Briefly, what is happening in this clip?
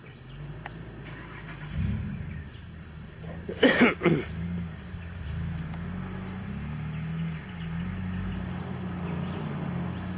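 Four-wheel-drive engine running and revving unevenly as it crawls along a muddy bush track.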